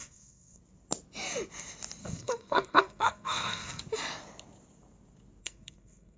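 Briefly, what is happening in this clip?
Rustling and clicking handling noise from a phone's microphone being held and moved, with a few short, wavering vocal sounds from a child.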